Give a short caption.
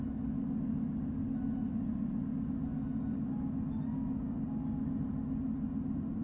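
Car driving along a road, heard from inside the cabin.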